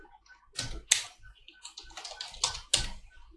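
Computer keyboard being typed on: a run of short key clicks at an uneven pace as a word is typed in.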